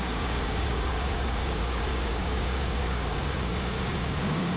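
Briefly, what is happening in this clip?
Wood-Mizer LT35 bandsaw mill's engine running.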